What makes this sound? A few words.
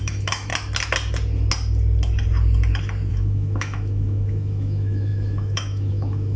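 spoon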